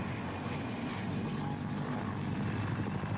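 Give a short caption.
Mil Mi-2 helicopter's twin turboshaft engines and rotor running close by in low flight. The noise is steady.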